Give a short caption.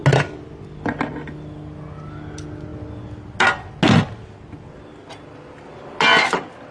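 Metal parts of an electric meat grinder's head (feed tube, auger, cutting plate) clanking against each other and against a stainless steel pan as the grinder is taken apart.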